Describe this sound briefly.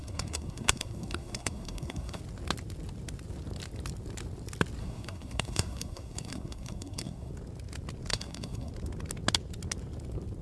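Wood fire crackling.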